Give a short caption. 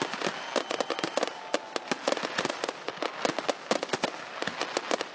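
Fireworks going off without a break: a dense, rapid crackle of many small sharp bangs and pops.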